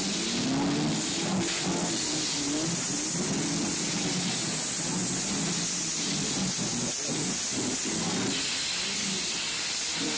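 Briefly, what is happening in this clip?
Several banger-race hatchbacks' engines revving and accelerating together on a dirt track. Their pitches overlap, rising and falling.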